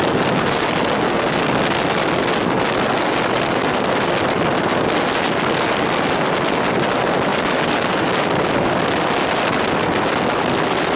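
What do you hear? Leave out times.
Harley-Davidson Softail Crossbones V-twin engine running at a steady cruise, heavily mixed with wind rushing over the microphone. The sound stays even throughout, with no shifts or revs.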